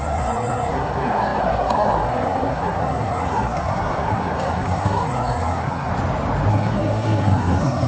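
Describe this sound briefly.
Outdoor background: a steady hum with a low rumble, and small birds chirping high and faintly now and then.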